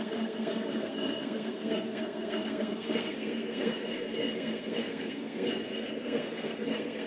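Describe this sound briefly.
Tugboat's diesel engine running steadily under heavy power, with a thin, steady high whine over it.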